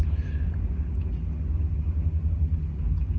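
Steady low rumble of a car engine idling, heard from inside the cabin, with a few faint short ticks.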